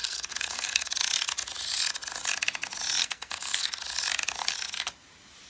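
Felt-tip marker scratching over paper as a plastic Spirograph gear is pushed round inside its ring, with many fine ticks of plastic gear teeth. It stops abruptly about five seconds in.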